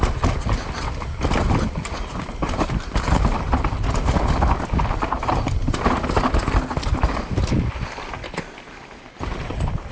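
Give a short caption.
Downhill mountain bike descending a rough trail at speed: tyres rumbling over dirt, roots and rocks.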